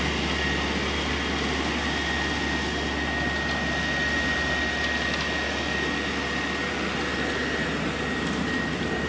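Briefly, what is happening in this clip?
Diesel engine of a concrete mixer truck running steadily at constant speed, with a steady whine over its low hum.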